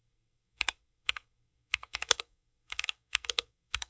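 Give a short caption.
Typing on an Aiguox GK83 custom mechanical keyboard fitted with Akko Jelly Blue switches and GMK-clone keycaps: rapid runs of key clacks in bursts, with short pauses between them.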